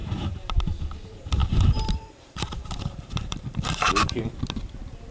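Handling noise from a handheld camera being moved about: low rumbling with scattered sharp clicks and knocks, busiest about four seconds in, and a short faint tone about two seconds in.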